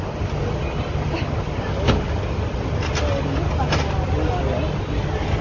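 Steady low rumble of an idling vehicle engine, with faint voices and a few sharp clicks about one and a half, two and a half and three and a half seconds in.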